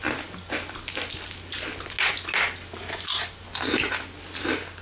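Close-miked chewing and eating sounds: soft wet chewing with several sharp crunches of crunchy chips, the three loudest a little after the middle.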